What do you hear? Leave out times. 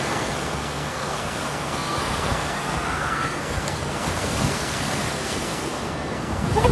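Ocean surf breaking and washing up a sandy beach, a steady rush of water.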